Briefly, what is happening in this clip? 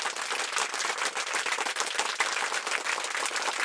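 Applause: a dense, even patter of many hands clapping that starts and stops abruptly.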